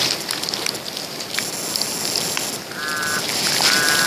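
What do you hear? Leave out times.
Handheld pinpointer set to vibrate, buzzing faintly in short pulses as it is probed into loose soil: the alert for a metal target close by, here a copper coin.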